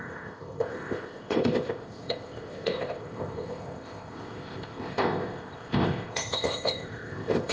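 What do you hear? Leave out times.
Hand tools knocking and clinking against a steel Hyundai i20 steering rack held in a vise: about ten irregular metal-on-metal knocks, a few of them ringing briefly.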